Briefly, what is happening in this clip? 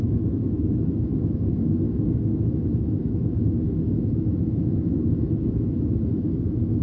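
Steady low rumble inside the cabin of a Boeing 737-700 climbing after takeoff, from its CFM56-7B turbofan engines running at climb power.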